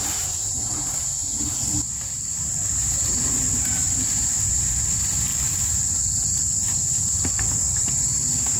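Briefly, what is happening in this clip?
Forest insect chorus: a steady, high-pitched buzz that dips briefly a few times. A few faint knocks sound under it.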